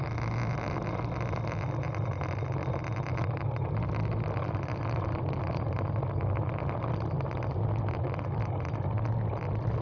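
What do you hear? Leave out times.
A small motorcycle engine running steadily while being ridden, with wind rushing over the microphone.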